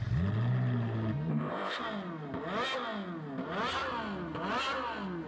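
Car engine starting, idling for about a second, then revved hard five times about once a second, each rev rising and falling sharply in pitch with a crack at the top.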